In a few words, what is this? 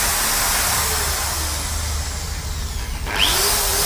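electric drill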